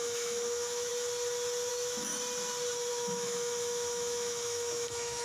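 A steady, even machine whine over a hiss, like a small electric motor running continuously.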